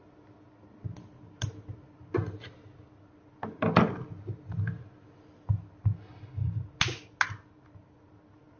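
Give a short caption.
Sharp plastic clicks and taps at irregular intervals, some in quick pairs, as a phone is handled on a workbench and a plastic opening pick is worked into the seam of its case. A faint steady hum runs underneath.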